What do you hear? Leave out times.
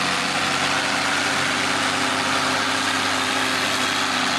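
Ford 8210 tractor's six-cylinder diesel engine pulling a reversible plough.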